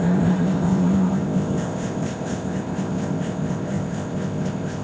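Spindle motor driven by a Yaskawa CIMR-MTIII-11K spindle drive on a test stand, running at a steady speed with a steady hum and a high-pitched inverter whine.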